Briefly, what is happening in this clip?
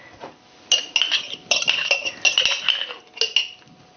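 A metal utensil clinking and scraping against the mouth of a glass canning jar while home-canned turkey is knocked out into a pan.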